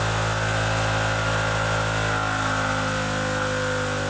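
WEN 8-inch variable-speed bench grinder running with no load, its motor and wheels giving a steady hum of several even tones. It has been turned down toward its low speed and runs pretty quiet.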